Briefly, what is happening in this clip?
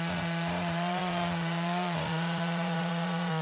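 Two-stroke chainsaw, likely an Echo CS-4510, running at full throttle and bogging slightly as it cuts through a log.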